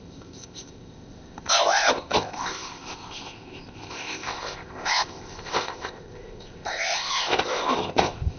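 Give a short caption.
Zipper drawn in four separate strokes, each a rasping whine that rises and falls in pitch as the pull speeds up and slows.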